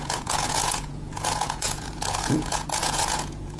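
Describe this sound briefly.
A Megaminx twisty puzzle being turned fast by hand: quick runs of plastic clicks and rasping as its faces turn, with a few sharper clacks. The turns are one last-layer corner-permutation algorithm done at speed.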